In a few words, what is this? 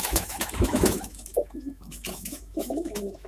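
pigeon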